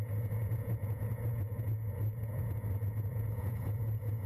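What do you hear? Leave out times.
Riding noise from a bicycle on wet pavement, heard through a handlebar-mounted GoPro Hero 2 in its sealed housing: a loud, steady low hum and rumble from road vibration and wind, with a few brief clicks from bumps.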